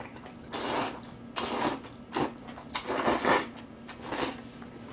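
A person slurping buckwheat noodles (makguksu) from a small bowl, in about five short noisy slurps, with some chewing.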